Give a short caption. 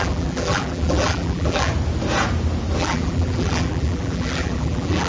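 A cat scratching its claws against a closed wooden door.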